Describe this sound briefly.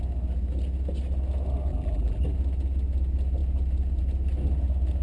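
The S-10 Blazer's engine heard from inside the cab, a steady low drone at crawling speed on a rough trail.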